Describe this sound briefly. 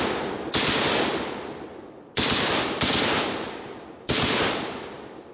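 Bushmaster AR-15 in 5.56 firing on full auto: about a dozen short bursts of rapid shots, each trailing off in a long echo.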